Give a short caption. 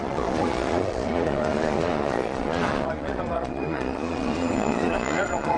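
JR Kyushu commuter train running in alongside the platform and slowing to a stop.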